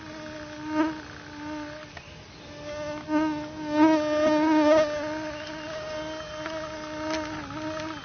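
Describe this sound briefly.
A flying insect buzzing close to the microphone.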